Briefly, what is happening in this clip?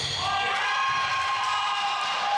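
Basketball game on an indoor court: sneakers squeaking on the floor in many short, high squeals, with the ball bouncing and players calling out.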